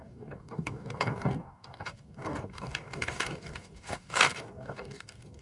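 Irregular knocks and scrapes of longline fishing gear being handled in a small boat, with one sharper knock about four seconds in.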